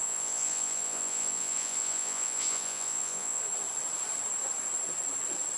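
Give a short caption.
Steady, high-pitched insect chorus: one shrill, unbroken tone, with a couple of faint short chirps.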